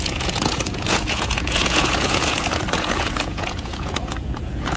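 Plastic candy bags (M&M's and Maltesers) crinkling and rustling as they are handled and one is lifted off the shelf, in many quick crackles over a steady low hum.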